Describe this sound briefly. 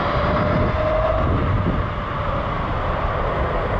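Zero 11X electric scooter's dual hub motors whining as it rides, over wind and tyre noise.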